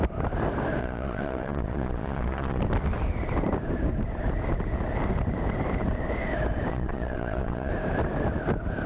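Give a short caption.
Honda motorcycle riding along a road: a loud, steady rush of wind buffeting the microphone.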